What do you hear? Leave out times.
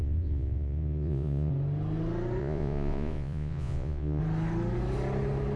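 Twin-turbocharged VQ35DE V6 of an Infiniti G35 coupe, heard from inside the cabin, pulling under acceleration.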